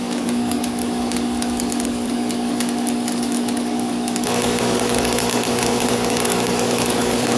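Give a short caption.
Stick-welding arc crackling and sizzling as it lays a bead on the steel seam of a homemade gas tank, over a steady electrical hum.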